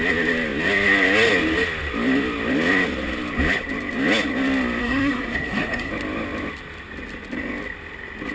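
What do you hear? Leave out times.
Dirt bike engine revving up and down over and over as it is ridden along a rough trail, with a few short knocks along the way.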